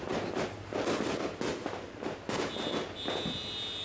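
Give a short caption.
Fireworks and firecrackers going off in rapid, overlapping succession, a dense continuous crackle and popping.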